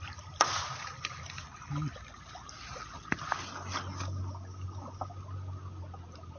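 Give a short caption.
Water trickling and splashing in a shallow stream, with a few sharp clicks.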